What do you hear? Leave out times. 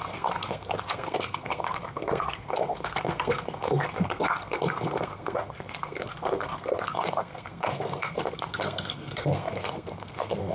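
French bulldog eating noodles and vegetables off chopsticks: close-up chewing, a dense run of quick, irregular mouth clicks.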